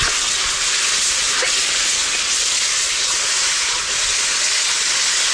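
Spice masala sizzling in a wok over a wood fire, a steady hiss, with a metal spatula scraping and knocking the pan near the start and again about one and a half seconds in.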